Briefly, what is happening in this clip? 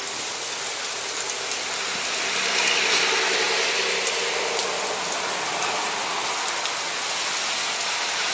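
Heavy torrential rain falling steadily, with scattered sharp drip clicks.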